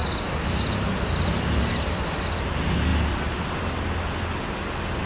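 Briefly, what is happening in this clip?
A car driving away down the street.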